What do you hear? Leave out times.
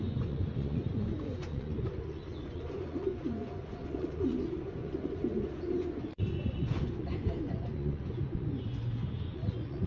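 A flock of fancy pigeons, fantails among them, cooing continuously with many coos overlapping.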